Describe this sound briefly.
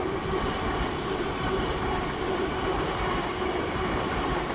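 Melbourne Metro suburban electric train running past.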